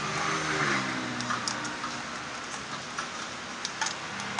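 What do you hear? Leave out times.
Light metallic clicks and clinks of a hand tool and wheel nuts at a scooter's rear wheel.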